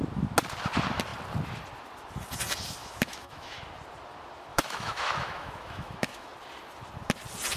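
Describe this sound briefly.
Zeus Fireworks 'Mini Gods – Zeus' seven-shot consumer firework cake firing.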